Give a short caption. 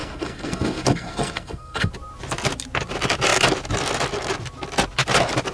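Clear plastic blister tray and packaging of a boxed figure being handled and pulled out, a string of sharp plastic clicks, knocks and crackles over rustling.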